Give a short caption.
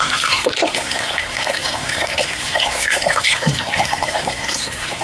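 Water from a garden hose splashing into an enamel basin while raw meat is rinsed and turned by hand, with wet slaps and knocks. Birds chirp briefly before the water starts and again after it stops.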